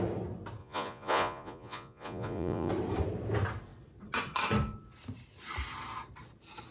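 Tableware being handled on a wooden tray: sliding and rubbing, light knocks, and two sharp clinks close together a little past halfway, as a glass dish and a fork are set down.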